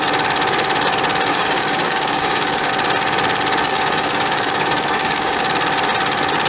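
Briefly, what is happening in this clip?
Steady machine-like whirring noise with a constant mid-pitched tone over an even hiss.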